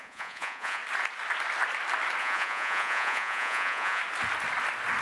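Audience applause in a hall: a few scattered claps at first, quickly building within about a second into steady, dense clapping.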